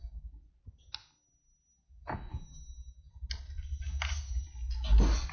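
Handling noise from a DSLR camera with a foam-covered external microphone mounted on it as hands grip and lift it: a single click about a second in, then scattered clicks and rustles, with low bumps near the end.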